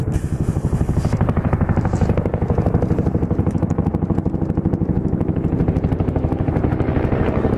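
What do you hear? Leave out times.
Firefighting helicopter flying close past, its rotor blades beating rapidly and steadily.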